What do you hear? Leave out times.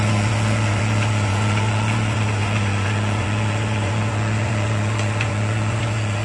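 JCB Fastrac 3230 tractor engine running steadily as a low drone while pulling a rotary tiller through the soil.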